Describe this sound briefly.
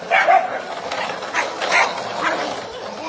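Small terriers barking and yapping in play: about ten short, sharp barks at irregular intervals.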